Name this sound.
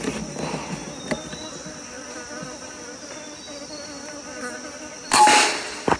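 air rifle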